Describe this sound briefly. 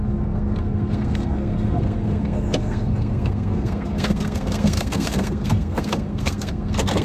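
Small fishing boat's motor running steadily under way.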